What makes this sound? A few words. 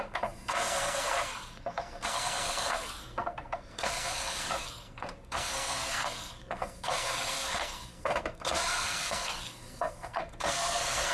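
electric screwdriver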